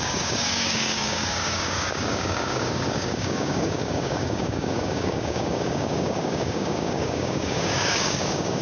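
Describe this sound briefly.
Motorcycle running steadily while riding along a road, with wind rushing over the microphone.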